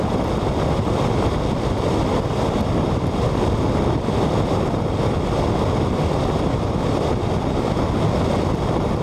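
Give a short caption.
Steady rush of wind buffeting the microphone of a hood-mounted camera on a car at high speed, with the car's road and engine noise underneath.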